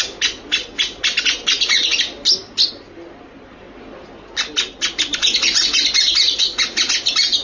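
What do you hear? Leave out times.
Olive-backed sunbird calling.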